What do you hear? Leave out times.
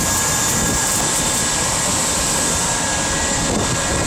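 Steady, loud industrial machinery drone with a constant high hiss and a few faint steady hums, unchanging throughout.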